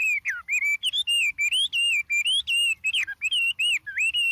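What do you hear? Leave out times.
Chinese hwamei (Garrulax canorus) singing loudly.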